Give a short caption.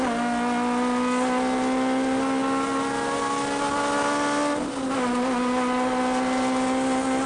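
Car engine running hard on a racetrack lap.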